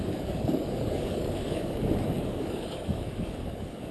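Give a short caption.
Steady wind rumbling on the microphone over waves washing against jetty rocks.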